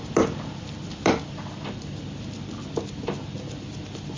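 A metal fork spreading mashed potato in a glass baking dish: faint scraping with about six short clicks and taps, the loudest a little after a second in.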